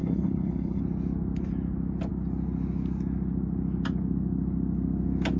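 Steady low hum of the car running, with about five sharp clicks scattered through it as a screwdriver is pushed into the rear door's latch to trip it shut.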